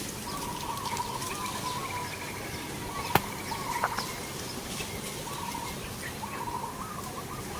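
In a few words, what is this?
bird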